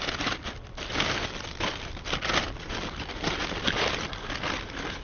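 Paper bakery wrapping crinkling and rustling as a loaf of bread is unwrapped and the paper opened out by hand.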